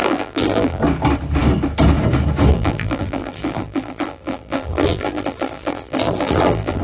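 Irregular clicks, scrapes and rustles of water pump pliers working on a brass drain-off valve at the base of a hot water cylinder, with body movement close to the microphone.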